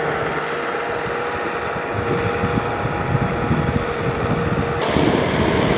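Tractor engine running steadily under load, with a held whine, as it drags a disc harrow through deep paddy mud. About three-quarters of the way through, the sound switches abruptly to a second tractor working in mud, closer and noisier.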